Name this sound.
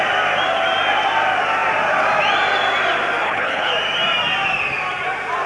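crowd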